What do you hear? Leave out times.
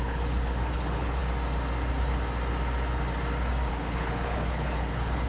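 Tractor engine running steadily, heard from the driver's seat while baling hay.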